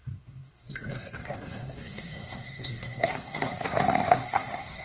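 Carbonated energy drink poured from a can into a glass: a steady stream of liquid starting about a second in and growing louder.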